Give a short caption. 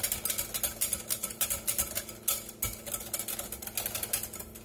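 Wire whisk beating pancake batter in a glass bowl.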